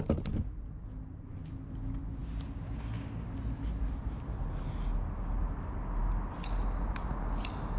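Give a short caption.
Scattered knocks and clicks of equipment being handled and set down on a concrete floor.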